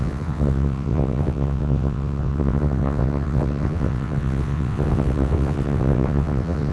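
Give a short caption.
Wind buffeting the microphone over the steady low drone of a sightseeing boat's engine.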